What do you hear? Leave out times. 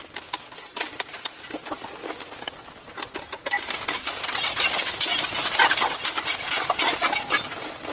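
Dry leaves, twigs and brush rustling and crackling as debris is dragged and vegetation is pulled up by hand.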